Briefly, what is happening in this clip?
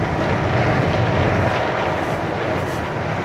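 An automatic soft-cloth car wash heard from inside the vehicle: water spray on the body.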